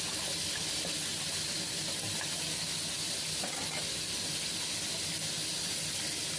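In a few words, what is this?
frying pan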